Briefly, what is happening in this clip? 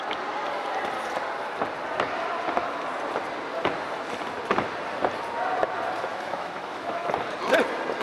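Spectators and corner men in a sports hall talking and shouting, with scattered sharp thuds of gloved punches landing during an amateur boxing bout.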